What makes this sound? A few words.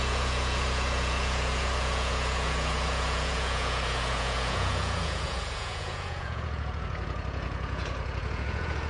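sawmill engine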